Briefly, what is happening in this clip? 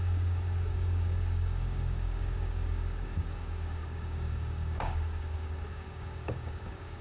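Computer mouse button clicks while an image is selected and dragged into place.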